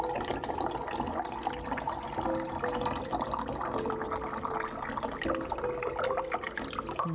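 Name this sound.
water tap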